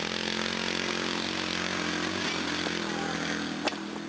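Small 10 hp go-kart engine revving up and holding at steady high revs. Two sharp knocks come near the end.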